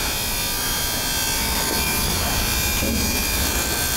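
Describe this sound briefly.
A faint, steady electrical buzz.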